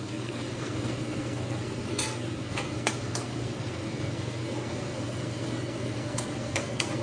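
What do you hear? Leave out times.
Pot of chicken stew in tomato sauce simmering and bubbling, over a steady low hum.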